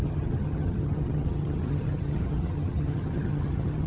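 A running motor's steady low drone, unchanging throughout.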